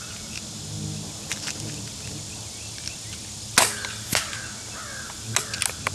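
Benjamin Fortitude .22 regulated PCP air rifle firing one shot just before three and a half seconds in, a sharp crack. About half a second later comes a second, quieter crack, and a few lighter clicks follow a second or so after that.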